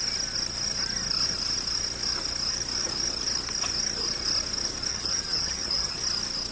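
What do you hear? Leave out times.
Crickets chirping in a steady chorus, a continuous finely pulsing high trill.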